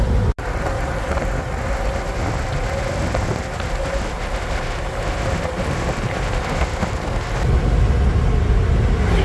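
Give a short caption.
Engine drone and road noise inside a semi-truck's cab while driving on the highway.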